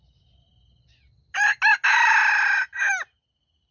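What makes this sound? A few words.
rooster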